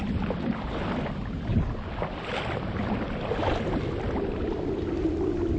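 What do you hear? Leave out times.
Steady rush of fast-running creek water around a wading angler, with wind on the microphone and a few light clicks.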